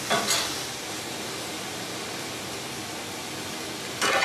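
Nopales (cactus paddles) sizzling on a hot stovetop grill pan as a steady hiss. Metal tongs scrape and clatter against the grates briefly just after the start and again near the end, as the paddles are turned over.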